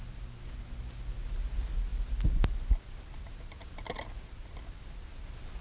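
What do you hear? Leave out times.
Record changer on a console stereo after a 45 rpm single ends: the stylus rides the run-out groove with a low hum and soft thumps.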